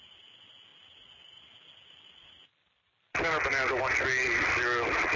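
Air traffic control radio channel: faint hiss of an open channel for a bit under three seconds, a moment of silence, then a loud, narrow-band radio voice transmission for the last few seconds.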